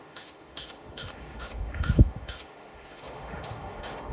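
Metal spoon stirring and scraping food in a frying pan, clicking against the pan about three to four times a second, with a dull thump about two seconds in.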